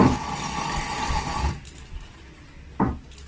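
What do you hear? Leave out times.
Bosch front-loading washing machine in its wash cycle.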